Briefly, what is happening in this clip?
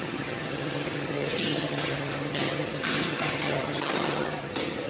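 Hands slapping and patting sangak dough onto a bread peel.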